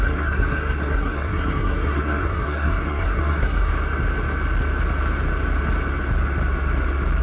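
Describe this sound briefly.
Motorcycle riding at highway speed: loud, steady wind rush buffeting the microphone, with the motorcycle's engine and road noise underneath.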